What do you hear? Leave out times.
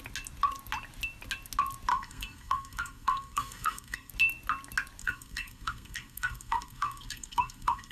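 Water dripping.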